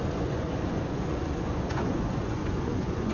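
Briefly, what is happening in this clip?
Tram passing close by, with a steady rumble of its wheels on the rails and a couple of light clicks.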